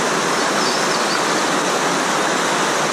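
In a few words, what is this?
stream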